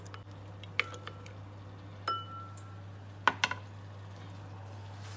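Metal spoon stirring liquid in a glass bowl, clinking against the glass a few times; one strike near the middle rings briefly. A steady low hum runs underneath.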